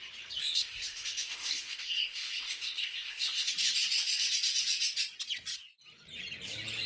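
Budgerigars chattering, a dense high twittering of many chirps at once. It drops out briefly about five and a half seconds in, then resumes.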